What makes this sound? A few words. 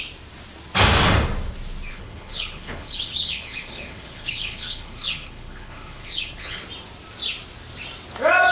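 sheep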